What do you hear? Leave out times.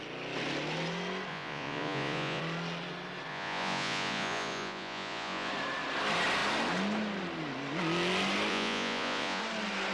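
Large motorcycle engines revving hard, their pitch sweeping up and down again and again as they speed past, mixed with car engines.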